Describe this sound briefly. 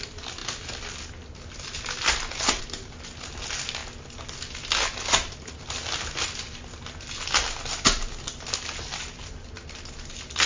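Foil wrappers of Panini Prizm retail trading-card packs being torn open and crumpled.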